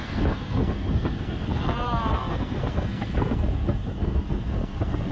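Wind buffeting the microphone of a moving motor scooter, over the scooter's running engine and road noise, with a brief wavering higher-pitched sound about two seconds in.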